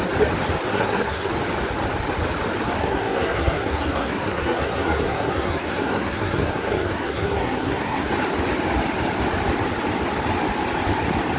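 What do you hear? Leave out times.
The steady roar of the Nyahururu Falls waterfall: an even, unbroken rush of falling water with a deep rumble underneath.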